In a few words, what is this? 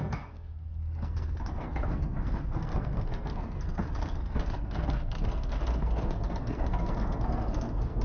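garbage truck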